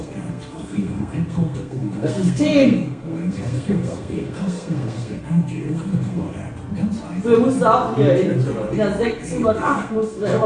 zur nordstadt, schützenstr. 100, 42281 wuppertal
Wuppertal, Germany, 17 February 2011